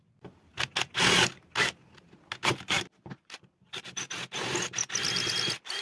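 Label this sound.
power tools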